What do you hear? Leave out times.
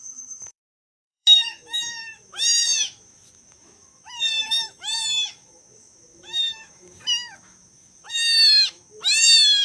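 A steady, high, pulsing cricket trill.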